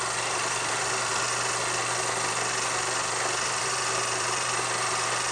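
Film projector running: a steady mechanical whir with the constant hiss and low hum of an old film soundtrack.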